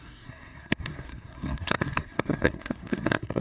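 Irregular knocks, clicks and scrapes of a firefighter's gear and hose line moving against a helmet-mounted camera, denser from about one and a half seconds in.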